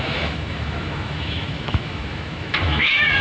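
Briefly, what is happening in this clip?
A cat yowling in three drawn-out meows. The first is short.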